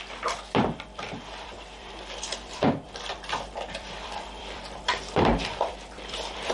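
Hands kneading stiff rye dough in a bowl, the bowl knocking against a wooden tabletop now and then, about five knocks at uneven intervals.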